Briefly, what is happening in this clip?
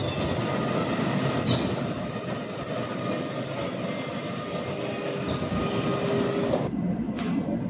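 Rhaetian Railway train with panoramic cars rolling past along the platform, a steady loud rumble of wheels on rails.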